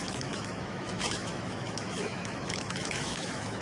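Clear plastic bag crinkling and rustling as a laptop is slid out of it, with many irregular sharp crackles.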